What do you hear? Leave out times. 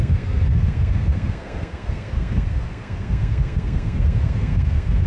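Wind buffeting an outdoor microphone: an uneven low rumble that swells and dips.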